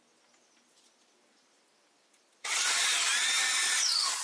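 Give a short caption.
Corded Bosch electric drill boring a hole into a magnolia log with a twist bit.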